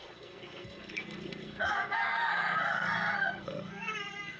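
A rooster crowing once: one long call beginning about two seconds in and ending in a wavering tail near the end.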